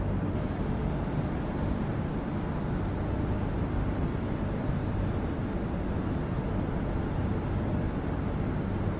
Dovozna cesta, Maribor, Slovenia - corners for one minute
one minute for this corner: Dovozna cesta
20 August 2012, 19:05